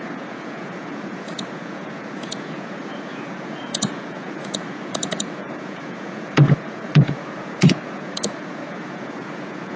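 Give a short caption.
Computer mouse and keyboard clicks: scattered single clicks.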